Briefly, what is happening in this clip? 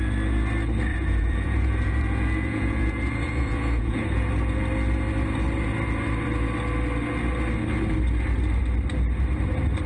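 Škoda Felicia rally car's engine under hard acceleration, heard from inside the cabin.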